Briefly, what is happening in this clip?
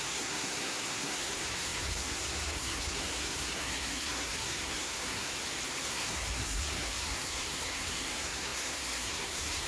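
Steady rain falling, with thunder rumbling several times.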